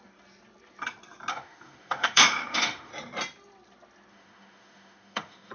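Dishes and cutlery clattering while a small plate is fetched: a few sharp clinks, then a loud burst of rattling about two seconds in, and two sharp knocks near the end. A faint steady hum runs underneath.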